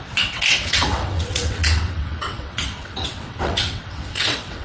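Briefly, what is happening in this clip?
Eating sounds: scattered light clicks and taps of chopsticks against ceramic bowls, with chewing, over a faint low hum.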